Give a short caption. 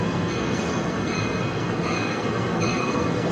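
NJ Transit commuter train pulling into an underground station.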